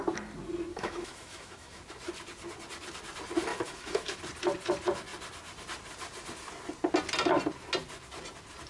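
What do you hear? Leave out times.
Handling noise of a sword hilt on a bench: a rag rubbing paste or wax onto the steel pommel and guard, with scattered clicks and knocks as the sword is moved.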